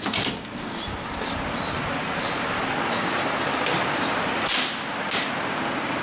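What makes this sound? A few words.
bird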